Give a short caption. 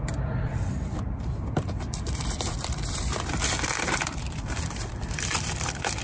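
Cardboard box packaging being opened by hand: scattered tearing and crinkling with a few sharp snaps and clicks.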